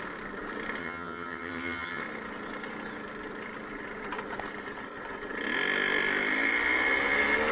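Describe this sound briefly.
Babetta 210 moped's 50 cc single-cylinder two-stroke engine running under way.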